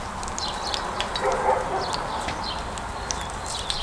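Small birds chirping repeatedly over a steady background hiss, with faint sounds of a knife cutting lamb meat off the bone. The sound cuts off abruptly near the end.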